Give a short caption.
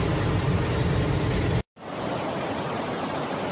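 Floodwater rushing in a torrent, a loud steady rush. The first part is a deep, heavy rush of water pouring over a wall.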